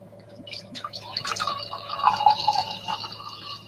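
Sparkling malt beverage poured from a bottle into a glass, starting with a few small clicks under a second in and running for about three seconds before stopping just before the end.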